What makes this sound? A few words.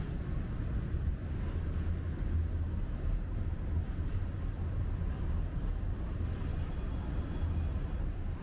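light rail train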